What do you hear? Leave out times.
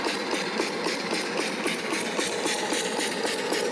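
Homemade single-cylinder steam engine, 2-inch bore and 2-inch stroke, running steadily on live steam: a fast, even beat of exhaust chuffs over a constant hiss of escaping steam.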